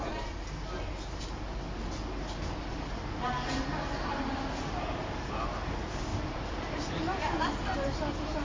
S-Bahn zwischen Friedrichstraße und Hackescher Markt
Berlin, Germany